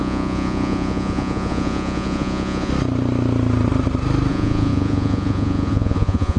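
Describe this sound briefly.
Yamaha Raptor 700 quad's single-cylinder four-stroke engine running under way on a dirt track, its pitch stepping down and back up several times as the throttle and gears change.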